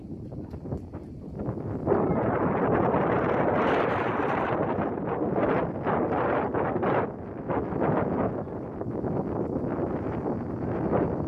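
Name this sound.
wind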